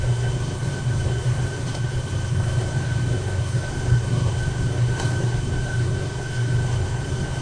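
Low steady hum with a few faint clicks, one about one and a half seconds in and one about four and a half seconds in.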